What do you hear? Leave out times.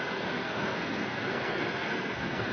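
EP20 electric locomotive and its passenger coaches passing at speed.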